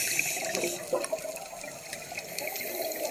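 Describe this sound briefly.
Scuba diver breathing through a regulator underwater.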